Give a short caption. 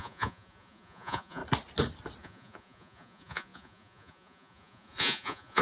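Small scissors snipping notches into the edge of a vinyl-and-fabric bag panel: scattered faint clicks.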